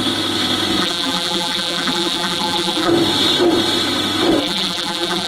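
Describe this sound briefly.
A metal lathe turns a steel workpiece while a boring bar cuts inside the bore, a steady hiss of cutting and spindle noise.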